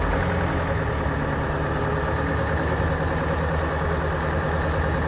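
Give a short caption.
The Big Bud 16V-747 tractor's 16-cylinder two-stroke Detroit Diesel engine running.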